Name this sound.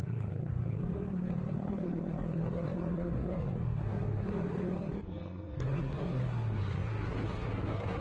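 motorcycle engine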